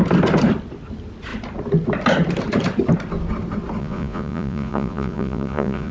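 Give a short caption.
Metal fan motor being fitted into a plastic extractor-fan housing and its mounting-bracket screws driven with a hand screwdriver: clicks, knocks and scraping of metal on plastic.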